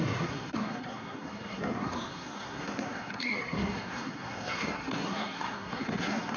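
Table tennis ball clicking sharply against the table and bats at scattered moments, over the murmur of a large sports hall, with a few short high squeaks.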